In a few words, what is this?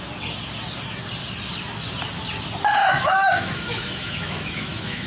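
chicken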